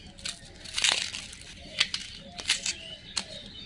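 Small knife scraping and tearing the dry, papery skin off an onion: short irregular crackles and rustles, several a second.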